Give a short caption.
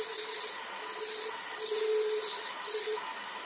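Wood lathe running while a hand-held turning tool cuts the spinning wooden spindle.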